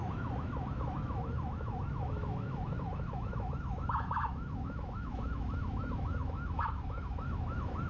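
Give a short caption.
Emergency siren on a rapid yelp, warbling quickly between two pitches.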